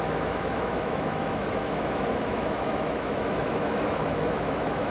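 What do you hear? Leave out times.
Diesel locomotives of a freight train running steadily as they haul it across a steel truss bridge, a constant low rumble.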